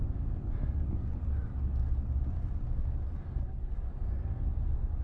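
Steady wind rumble on the microphone of a camera riding on a road bike at speed, mixed with the noise of nearby road traffic.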